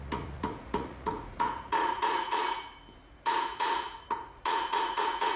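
Hammer tapping a greased part carefully into the hub of a motorcycle front wheel: steady metal-on-metal taps, about three a second, each one ringing, with a short pause near the middle.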